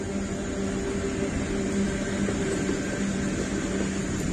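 Freight train of open coal wagons rolling past behind a PKP Cargo ET41 electric locomotive: a steady rumble of wheels on rails. A steady hum runs under it and stops near the end.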